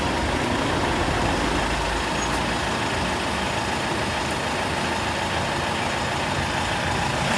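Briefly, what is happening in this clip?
A Citroën delivery van's engine running at low speed as it creeps closer along a cobbled street, with a car following.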